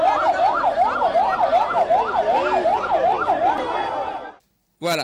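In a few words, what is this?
siren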